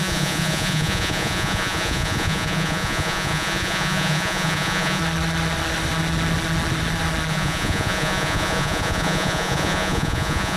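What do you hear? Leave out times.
X650 quadcopter's electric motors and propellers running in flight, heard close from the camera on board.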